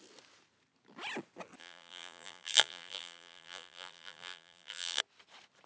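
Zipper of a camera backpack being pulled in short runs amid gear handling, with one sharp click about two and a half seconds in and a short rush of noise near the end.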